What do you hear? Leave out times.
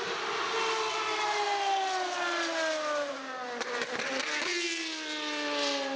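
2012 Formula 1 car's 2.4-litre V8 engine at high revs.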